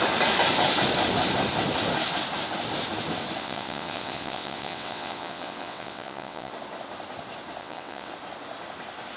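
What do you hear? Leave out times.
Freight train of tank cars and hopper wagons rolling past close by.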